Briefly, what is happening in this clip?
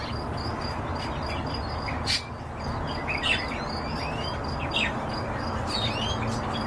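Several caged birds chirping and calling in short, scattered bursts, overlapping at times, over a faint steady high-pitched tone.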